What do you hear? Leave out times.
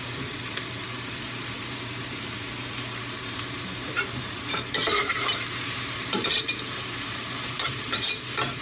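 Chopped onion, tomato, serrano chile and garlic frying in a pot with a steady sizzle.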